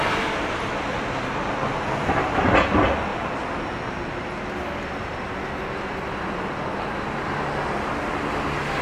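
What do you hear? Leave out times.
Steady traffic hum beneath an elevated transit line.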